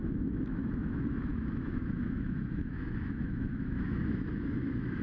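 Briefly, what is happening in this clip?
Off-road motorcycle engine running steadily under way on a gravel trail, with brief easings of the upper noise a few times.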